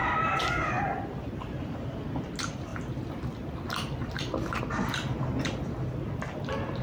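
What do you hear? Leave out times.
Instant noodles being slurped and chewed close to the microphone, with a steady run of wet smacks and clicks.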